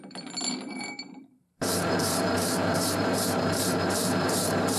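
A metal lathe running with a hand tool held against the vise's spinning steel spindle thread and worked back and forth, about three scraping strokes a second, starting about two seconds in; the thread is being cleaned of rust and grime. Before that, a shorter sound fades out.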